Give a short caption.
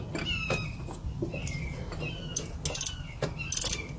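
Ratchet wrench clicking and metal tools clinking on a Nissan D21 power steering pump bracket and belt tensioner as they are tightened to set the belt tension.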